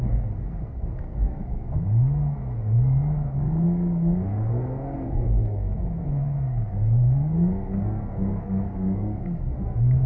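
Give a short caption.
BMW E46 330's straight-six engine heard from inside the cabin, revving up and down over and over as the car is drifted.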